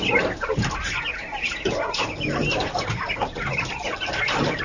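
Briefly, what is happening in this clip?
A flock of white giant polar quail calling and chirping, many short overlapping calls.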